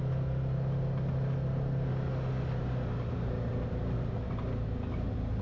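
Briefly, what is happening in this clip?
Can-Am Maverick X3 side-by-side's three-cylinder engine running at a steady trail cruise, heard from the driver's seat.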